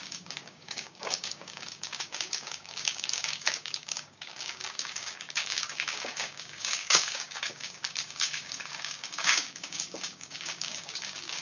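A crinkly foil blind-bag packet being handled and torn open by hand, with dense, irregular crackling that starts about half a second in and has its sharpest crackles in the second half.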